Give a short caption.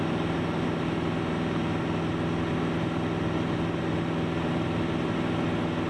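Single-engine light aircraft's engine and propeller running steadily in flight, heard from inside the cockpit: an unchanging drone with a steady low hum.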